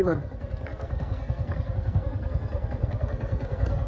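Motorcycle engine idling, a low steady rumble, after a brief trailing word at the start.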